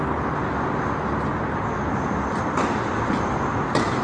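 Steady background noise with two sharp knocks near the end, about a second apart, the second louder: a tennis ball being struck with a racket on a clay court.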